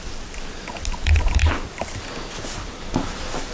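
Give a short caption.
Footsteps scuffing on a gritty rock floor and small clicks and knocks of a handheld camera being moved.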